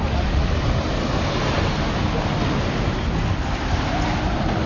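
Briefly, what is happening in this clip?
Wind rumbling on the microphone over small waves washing onto a sandy beach, a steady noise with no distinct events.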